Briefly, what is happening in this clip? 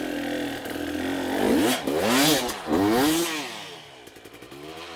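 Dirt bike engine running low.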